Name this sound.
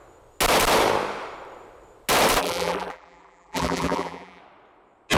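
pistol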